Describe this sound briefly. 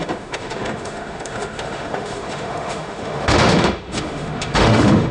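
Hand pallet truck loaded with stacked plastic crates being pulled across concrete.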